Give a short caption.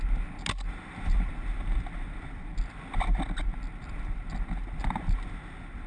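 Mountain bike ridden fast downhill on a dirt trail, heard from a helmet camera: wind buffeting the microphone over an uneven rumble and rattle of tyres and frame on the rough ground.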